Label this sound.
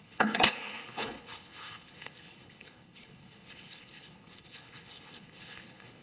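hand plane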